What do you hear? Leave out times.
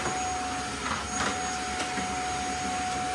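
Yellow canister vacuum cleaner running steadily with a constant whine as its floor nozzle is pushed over tiles.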